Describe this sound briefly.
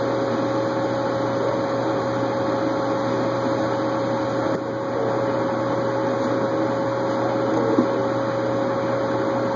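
Steady electrical hum with one constant tone, over an even background hiss that does not change.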